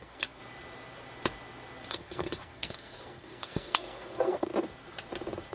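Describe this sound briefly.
Square colour paper rustling and crinkling as hands fold it and press the creases flat, in irregular crisp crackles and small clicks.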